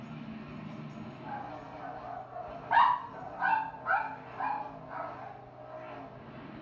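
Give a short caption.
House dogs barking.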